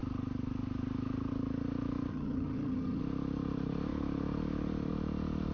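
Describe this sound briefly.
A vehicle engine running steadily throughout, its note breaking off briefly a few times.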